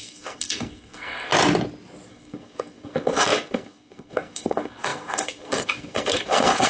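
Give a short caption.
A cardboard product box being opened by hand and an LED bulb slid out with its paper insert: irregular clicks, scrapes and papery rustles of the carton flaps.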